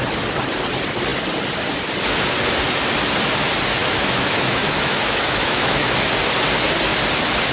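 Torrential rain pouring down, a dense, steady hiss. About two seconds in it turns brighter and slightly louder.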